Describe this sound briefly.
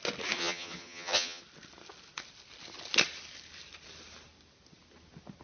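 Clear plastic shrink-wrap being peeled off a smartphone box by hand.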